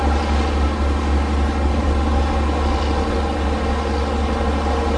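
Low, steady drone of marine diesel engines from a large Ro-Ro passenger ferry and the tugboat pushing alongside it, a deep hum with a faint layer of steady tones above it.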